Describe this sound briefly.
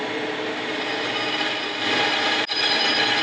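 Benchtop band saw running and its blade cutting lengthwise through an aluminum spar cap bar, a steady whirring, rasping cut that rises and falls a little as the stock is fed.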